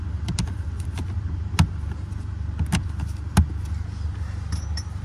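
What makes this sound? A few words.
plastic trim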